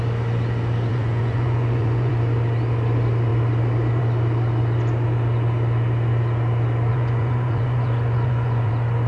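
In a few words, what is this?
engine drone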